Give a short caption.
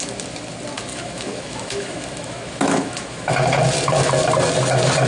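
Oil sizzling faintly with small crackles under a scallion pancake frying in a non-stick wok.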